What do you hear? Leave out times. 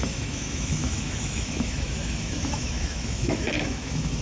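Outdoor background by a pond: a steady low rumble and a faint high hiss.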